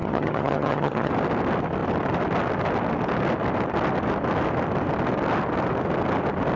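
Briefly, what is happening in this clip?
Wind rushing over the microphone held out of a moving passenger train's window, over the steady rumble of the carriage running along the track.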